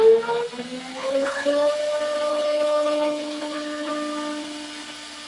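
CNC router spindle whining as its profile bit cuts a groove along a wooden board. The pitch rises over the first two seconds and then holds steady, with a lower steady hum beneath. It drops quieter for a couple of seconds and comes back louder near the end.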